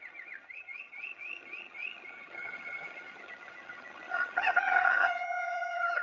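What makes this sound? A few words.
rooster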